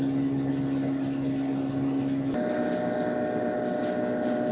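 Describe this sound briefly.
Yamaha outboard motor on an inflatable boat running steadily under way.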